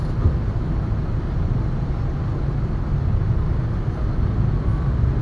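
Diesel engine of a Hino coach idling close by, a steady low rumble with a brief knock under half a second in.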